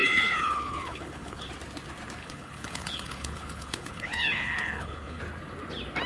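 Cats meowing: one long meow that rises and falls at the start, a couple of short meows about four seconds in, and another short meow near the end, with light clicks in between.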